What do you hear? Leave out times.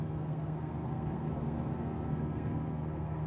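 Steady cabin noise of a Boeing 737-800 climbing out after takeoff, heard from a window seat beside the CFM56-7B turbofan. It is a loud, even drone with a low hum and several steady whining tones above it.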